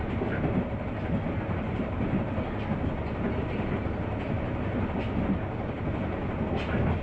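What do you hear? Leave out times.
Running sound of a JR East KiHa 100 series diesel railcar at speed, heard from inside the car: steady engine and wheel-on-rail noise with scattered clicks as the wheels pass over rail joints.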